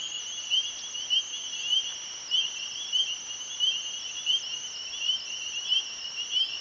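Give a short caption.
Dense chorus of many frogs calling, a constant high-pitched pulsing peeping.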